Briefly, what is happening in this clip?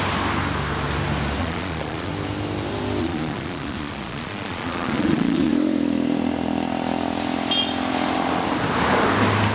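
City street traffic.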